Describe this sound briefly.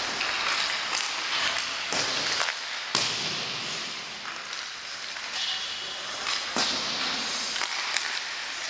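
Ice hockey warmup: pucks cracking off sticks and banging into the boards and glass, scattered irregular knocks, over the scrape and hiss of skates on the ice.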